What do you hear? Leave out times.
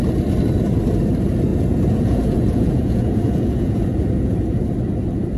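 Jet airliner taxiing, heard from inside the cabin beside the wing-mounted engine: a steady low engine rumble and cabin noise.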